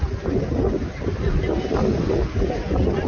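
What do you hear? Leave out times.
Wind buffeting the microphone in a steady low rumble, with faint distant shouts from players across the field.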